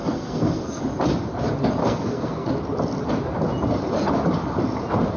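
Small narrow-gauge steam locomotive rolling slowly over yard track, with irregular clanks and knocks from its wheels and motion.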